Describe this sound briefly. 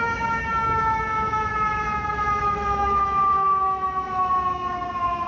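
Fire engine siren in one long, slowly falling wail that winds steadily down in pitch throughout, the way a mechanical siren coasts down, over the low rumble of street traffic.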